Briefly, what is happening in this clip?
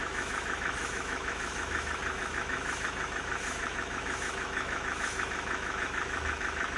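Band sawmill running steadily.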